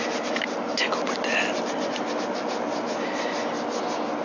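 Soft, even rubbing or scratching close to the microphone, several quick strokes a second, over a steady low hum, with a sharp click about a second in.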